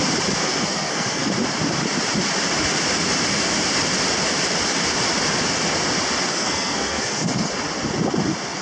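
Strong wind blowing over the camera's microphone: a steady rushing hiss with low, uneven buffeting, a little heavier near the end.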